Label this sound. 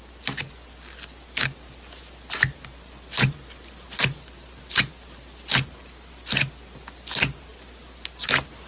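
slime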